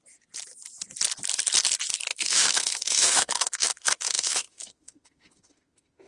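A foil trading-card pack wrapper being torn open and crinkled by hand, for about four seconds, then trailing off into a few small rustles as the cards are slid out.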